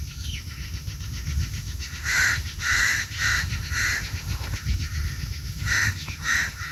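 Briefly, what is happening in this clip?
Crows cawing in runs of short, quickly repeated calls, with pauses between the runs, over a steady low rumble.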